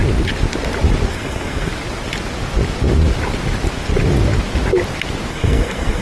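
Muffled underwater noise picked up by a camera held under the surface over a coral reef: an uneven low rumble of moving water that swells and fades every second or so, with scattered faint clicks.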